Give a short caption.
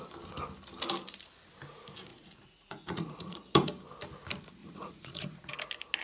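Hand screwdriver tightening the bolts that fasten a stepper motor to its mounting spacers: quiet, scattered clicks and small metal ticks as the tip seats in the screw heads and the bolts turn.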